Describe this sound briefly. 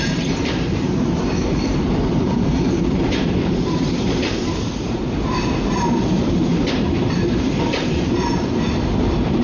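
East Midlands Trains High Speed Train coaches rolling past at low speed. A steady wheel-on-rail rumble runs throughout, with irregular clicks as the wheels pass over rail joints and thin high squeals from the wheel flanges.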